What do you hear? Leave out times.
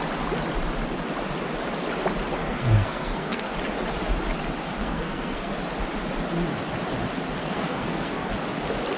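Shallow rocky creek rushing steadily through riffles, with a few faint clicks from the fly gear.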